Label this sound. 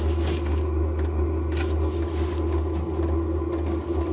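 diesel heater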